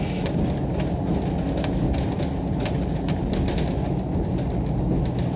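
Inside a diesel railcar under way: a steady low rumble of the engine and the wheels on the track, with scattered sharp ticks.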